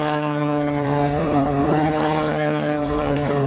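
Steady engine drone: one low pitched hum with many even overtones, holding nearly the same pitch throughout.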